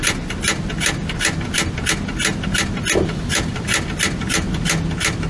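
Gas water heater's pilot igniter clicking over and over, about three sharp clicks a second, without producing a spark at the pilot.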